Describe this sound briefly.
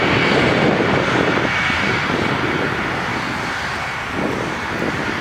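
Jet aircraft engines running at an airport: a steady rushing noise with a high whine.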